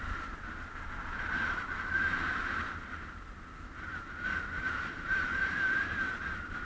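Riding noise from a bicycle-mounted camera: wind rumbling on the microphone, with a steady, slightly wavering high whine over it.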